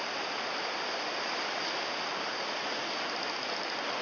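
Steady rushing of river water flowing over a stony bed, an even hiss with no breaks.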